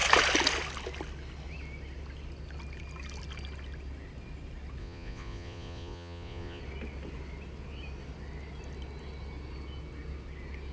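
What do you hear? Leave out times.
A hooked zander (pikeperch) thrashing at the water surface.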